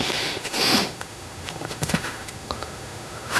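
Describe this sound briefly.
Paperback books being handled and swapped on a cutting mat: scattered light taps, clicks and paper rustles.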